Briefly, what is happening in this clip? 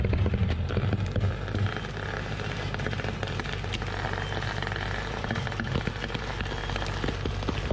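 Hoa Mai logging truck's diesel engine running steadily.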